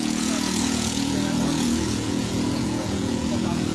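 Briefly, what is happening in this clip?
Motor vehicle engine noise under an ongoing conversation.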